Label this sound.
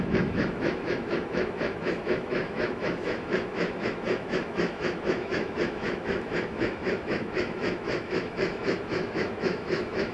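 steam locomotive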